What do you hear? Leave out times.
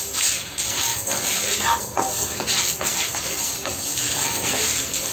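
Wooden spatula stirring coriander seeds, urad dal and dried red chillies as they roast in a nonstick kadai: a steady scraping rustle of seeds against the pan with many small clicks and a light sizzle. The spices are being roasted just until fragrant, before they change colour.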